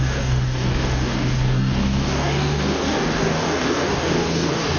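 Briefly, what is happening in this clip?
CrossCountry Voyager diesel multiple unit moving along the platform, its underfloor diesel engines running steadily under the noise of the carriages passing.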